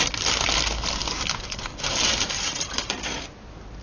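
Plastic bag and paper packaging crinkling as model-kit parts are handled, in irregular bursts that stop about three and a half seconds in.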